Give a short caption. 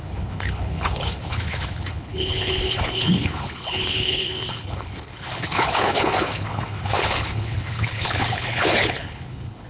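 Shallow river water splashing, sloshing and trickling as a bamboo-framed hand net is worked through it and lifted.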